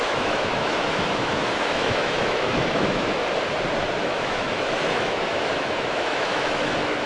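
Steady rushing of wind and choppy, breaking waves, with wind buffeting the microphone.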